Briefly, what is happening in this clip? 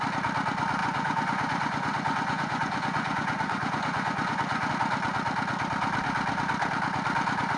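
Engine of a water-well drilling rig running steadily at a constant speed.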